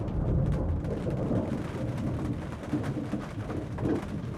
workum, het zool: marina, berth h - the city, the country & me: marina, aboard a sailing yacht
thunderstorm, rain hits the tarp
the city, the country & me: june 28, 2011